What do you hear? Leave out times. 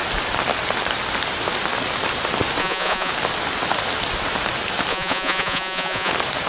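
Steady rain falling in the forest, a constant hiss with many small drop taps.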